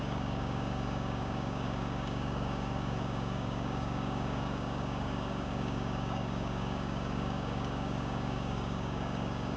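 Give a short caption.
John Deere LX188 lawn tractor's Kawasaki engine running steadily, unbelievably quiet, running again after its fuel pump, fuel line and tank grommet were replaced.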